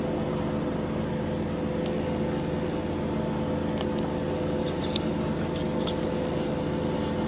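A steady low hum holding several fixed pitches, with a few faint, short high ticks or squeaks scattered through the middle.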